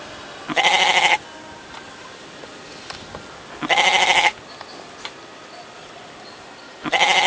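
Young goat kid bleating three times, about three seconds apart; each bleat is a short, quavering call of about half a second.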